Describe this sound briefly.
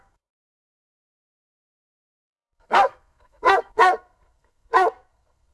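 Rottweiler barking: three runs of six short, single barks.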